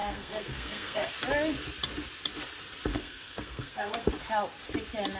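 Floured chicken pieces sizzling as they brown in an electric pressure cooker's inner pot, while a spatula stirs them and scrapes the pot bottom with short knocks.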